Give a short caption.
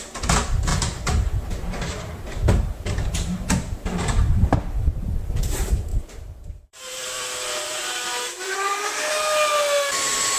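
Cabinet doors and drawers being fitted onto a wooden sideboard: a long run of irregular clicks and knocks from the hinges, slides and panels.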